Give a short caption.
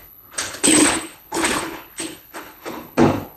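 Metal parts or tools clanking and clattering as they are handled and set down, in about six separate knocks with short gaps between them.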